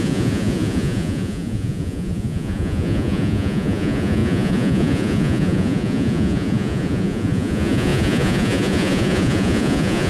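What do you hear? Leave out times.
Recorded ocean surf washing up a sandy beach.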